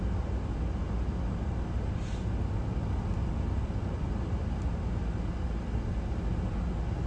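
Steady low rumbling background noise between sneezes, with a brief soft hiss about two seconds in.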